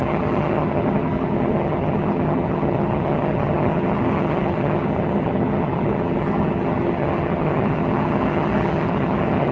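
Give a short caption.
Hino truck's diesel engine and road noise heard from inside the cab, cruising steadily in sixth gear: an even drone with a constant hum. The freshly overhauled engine runs smooth, with no knocks or odd noises.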